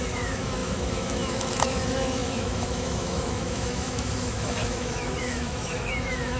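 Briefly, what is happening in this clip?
A honey bee swarm humming steadily at close range: the low, even buzz of many bees as the swarm walks into a new hive box.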